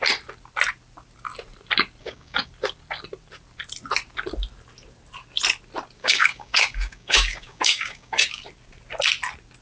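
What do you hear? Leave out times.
A person chewing dumplings: many short, sharp clicking mouth noises in uneven clusters.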